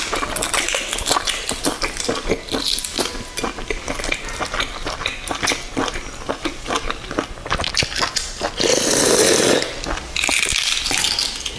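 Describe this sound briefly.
Eggshell crackling and snapping as it is peeled off eggs by hand, a dense run of small sharp clicks.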